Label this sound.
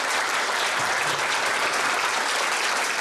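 audience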